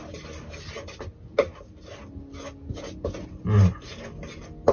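Spoon stirring and scraping wet batter in a stainless steel mixing bowl: irregular scrapes and light taps against the metal. A short low voice sound about three and a half seconds in.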